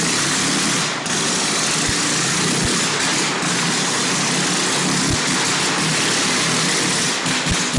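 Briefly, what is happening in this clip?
Motorcycle engine running loudly inside the wooden wall-of-death drum, a dense steady racket with no letup.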